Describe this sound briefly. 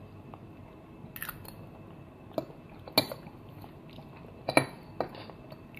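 A toddler eating with a metal spoon and fork: scattered short clinks and taps of cutlery against the dishes and utensils.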